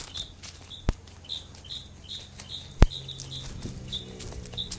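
A small bird's short, high chirp repeated steadily about twice a second, broken by two sharp knocks, about a second in and again about three seconds in, the second the loudest.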